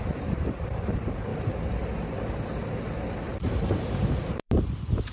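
Water spraying from a hose onto a rooftop air-conditioner's condenser coil to rinse off the dirt, a steady hiss with wind buffeting the microphone. It cuts off abruptly about four and a half seconds in, followed by a few knocks.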